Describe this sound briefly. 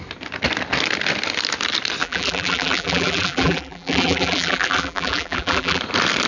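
Plastic packaging bag holding a saw chain crinkling and rustling as it is handled, in irregular crackles.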